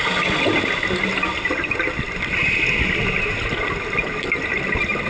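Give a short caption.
Underwater bubbling and gurgling from scuba divers' exhaled regulator bubbles, swelling and fading unevenly, with a few sharp clicks.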